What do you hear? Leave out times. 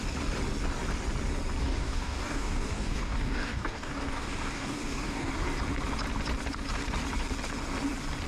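Mountain bike ridden fast down a dirt and gravel flow trail: a steady rumble of wind on the camera microphone and tyres on loose dirt.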